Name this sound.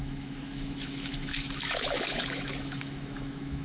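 fish splash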